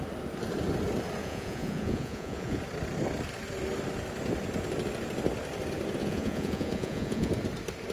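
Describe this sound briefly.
Wind and road noise from a moving scooter, with the motors of nearby scooters and traffic, and muffled voices.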